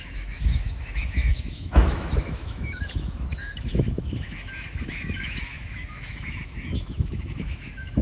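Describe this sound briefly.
Many small birds chirping and calling from the trees.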